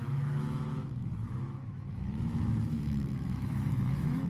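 Demolition derby car engines running and revving, their pitch rising and falling.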